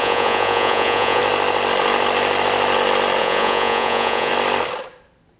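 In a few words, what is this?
air compressor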